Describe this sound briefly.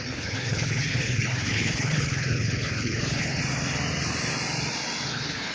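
Road traffic going past on a wet road.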